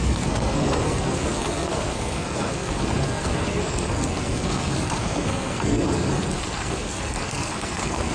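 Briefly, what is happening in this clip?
Steady rain falling through a thunderstorm, with thunder rolling.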